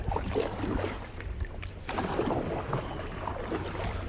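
Kayak paddle strokes: the blade dipping and pulling through the water with splashing and dripping, and a sharp click about a quarter of half a second in.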